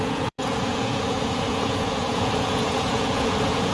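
Steady machine hum, broken by a moment of complete silence about half a second in.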